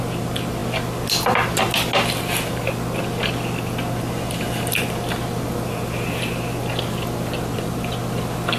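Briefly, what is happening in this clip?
Close-up chewing and wet mouth clicks from eating small pastry bites by hand.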